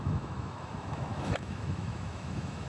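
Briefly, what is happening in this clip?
Golf club striking the ball out of the rough.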